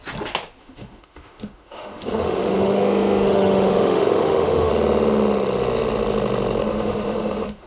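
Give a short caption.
Knocks and clicks of hands handling PEX fittings.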